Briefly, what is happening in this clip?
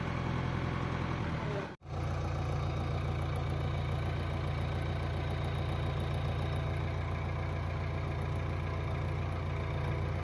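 Diesel engine of a JCB backhoe loader running steadily at close range, while the machine works its bucket.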